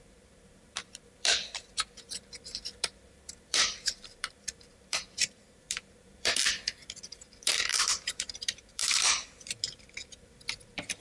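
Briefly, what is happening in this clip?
Wooden parts of a Ugears Card Holder model kit being handled and pressed into their slots: irregular sharp clicks and knocks of wood on wood, with quiet gaps between.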